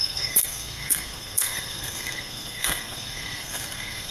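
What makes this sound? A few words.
bamboo stick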